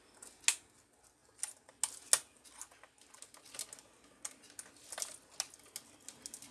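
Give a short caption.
Irregular sharp plastic clicks and taps from a thin metal pry tool working along the keyboard edge of a Toshiba Satellite C660 laptop, scattered at uneven intervals.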